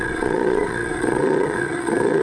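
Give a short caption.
Honda EX5 single-cylinder four-stroke motorcycle engine idling with a loping 'timing kuda' beat, the uneven gallop of ignition timing tuned to make the idle sound like a trotting horse.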